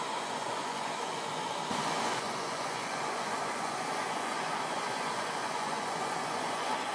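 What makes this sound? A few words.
propane torch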